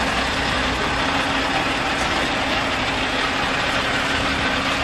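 Scania R520's 16-litre V8 diesel idling steadily.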